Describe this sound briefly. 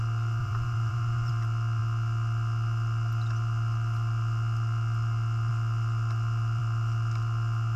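A steady low hum with fainter high-pitched whines above it, held unchanged throughout.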